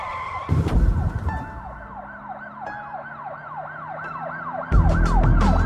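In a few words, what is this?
siren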